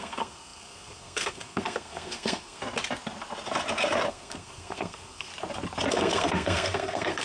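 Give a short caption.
Plastic packaging crinkling and rustling in irregular bursts as a new camping lantern is unwrapped by hand, mixed with small knocks and clicks of handling.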